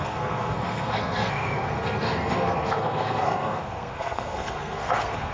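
Outdoor ambience: a steady hiss with a few faint bird calls, and a soft click at the start and another about five seconds in.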